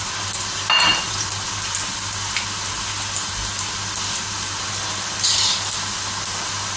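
Aloo samosas deep-frying in oil in a frying pan over medium heat, a steady sizzle. About half a second in there is one sharp, ringing clink, with a smaller crackle near the end.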